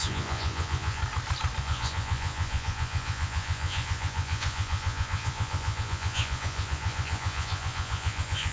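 An engine running steadily with an even, low thudding of about six beats a second, and a thin, high steady whine above it.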